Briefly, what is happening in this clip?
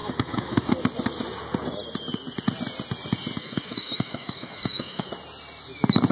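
Multi-shot aerial fireworks going off.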